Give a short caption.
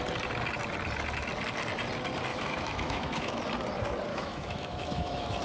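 Accucraft Baldrick garden-railway locomotive and its wagons running past on the track.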